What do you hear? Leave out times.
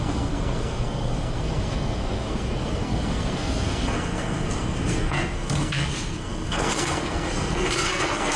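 A steady machine rumble.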